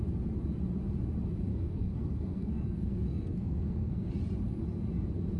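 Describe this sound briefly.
Boeing 787-10 heard from inside the cabin on final approach: a steady low rumble of the engines and airflow.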